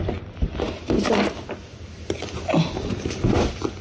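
Handling noise: irregular knocks and rustles of boxes, packaging and a handbag being moved close to the microphone.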